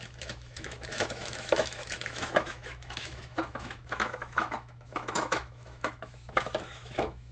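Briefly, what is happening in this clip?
Plastic zip-top bag and blister-card packaging crinkling and rustling as they are handled.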